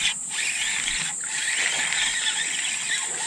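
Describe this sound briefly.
Penn Battle II 1000 spinning reel being cranked to reel in a hooked fish, a steady whirring that pauses briefly a few times, over a constant high buzz of insects.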